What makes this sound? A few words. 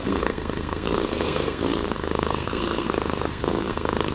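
cat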